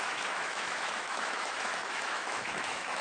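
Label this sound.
applause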